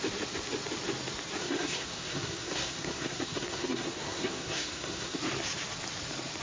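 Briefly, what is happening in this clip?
Pen scratching on journal paper over a steady hiss, with scattered small clicks.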